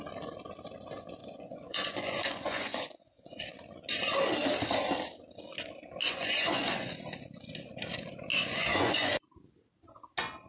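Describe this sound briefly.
Metal ladle scraping and clanking against an aluminium cooking pot as boiling bamboo shoots are stirred, in several bursts separated by quieter pauses.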